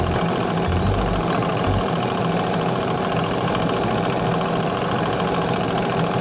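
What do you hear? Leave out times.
Industrial overlock machine running steadily at speed, stitching a scalloped cutwork pico edge on satin fabric, with a fast even stitching rattle.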